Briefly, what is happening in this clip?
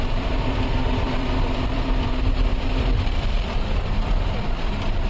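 Inside the cabin of a moving long-distance coach: engine and road noise run loud and steady.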